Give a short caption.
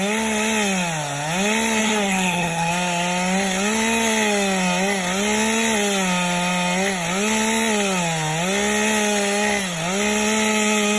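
Two-stroke chainsaw at full throttle ripping lengthwise through a large pine log.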